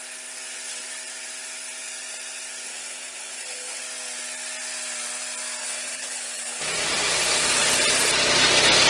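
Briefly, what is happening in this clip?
Engine-driven swing-blade portable sawmill running under steady load as its circular blade saws along a log.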